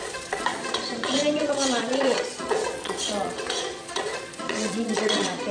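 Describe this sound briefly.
Wooden spatula stirring and scraping in a nonstick pot, with many short knocks and scrapes, while minced ginger sizzles gently in sesame oil on low heat.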